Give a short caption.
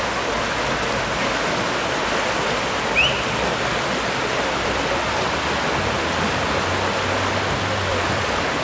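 Swollen river in flood, fast water flowing with a steady, even rush.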